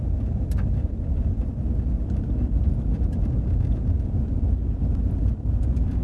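Steady low rumble of a car driving on a gravel road, heard from inside the cabin, with one brief click about half a second in.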